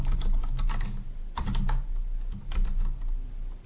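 Typing on a computer keyboard: rapid, irregular keystrokes in short bursts.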